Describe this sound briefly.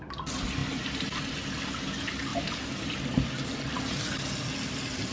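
Kitchen tap running into a stainless-steel sink over a whole red snapper being rinsed.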